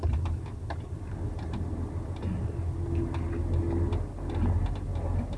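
Semi-truck cab interior on a rough gravel road: a steady low engine drone with scattered, irregular light clicks and rattles from the cab as it jolts over the broken surface.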